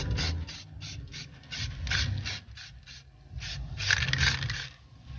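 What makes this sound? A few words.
spray can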